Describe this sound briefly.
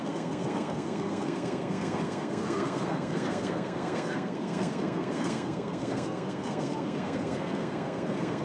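Colas Rail Class 70 diesel freight locomotive passing close by.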